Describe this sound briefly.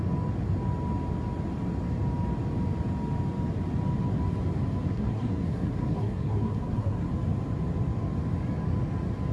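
Airliner cabin noise during the descent: the steady low roar of jet engines and rushing air heard from inside the cabin, with a thin steady whine over it.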